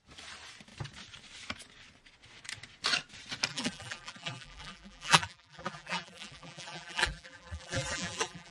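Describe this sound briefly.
Cardboard packaging of a Sennheiser HD6XX headphone box being handled: scattered taps and knocks with rubbing as the box is turned over.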